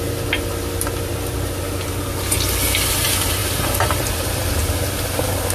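Battered pale chub deep-frying in a countertop deep fryer, its oil at about 180 °C: a steady sizzle that grows louder about two and a half seconds in as more battered fish go into the oil. A few light clicks of wooden chopsticks come through it.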